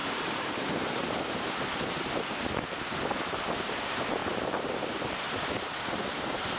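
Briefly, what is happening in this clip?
Loud, steady rush of river water pouring through an opened dam sluice gate and churning with broken ice floes below it, as ice is passed through the dam.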